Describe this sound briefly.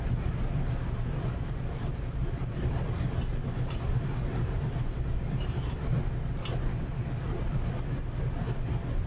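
Steady low rumble of a commercial kitchen, gas range and ventilation, under the hiss of beignets deep-frying in a pot of oil. A few sharp metallic clicks come as a metal utensil lifts the fried dough out against the pot and sheet pan.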